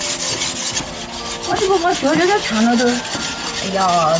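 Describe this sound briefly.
Steady rasping rub of hands stripping feathers from a scalded, freshly killed chicken.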